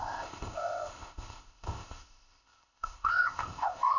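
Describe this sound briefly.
Four-week-old German Shepherd puppies whining and whimpering in short, high, falling cries.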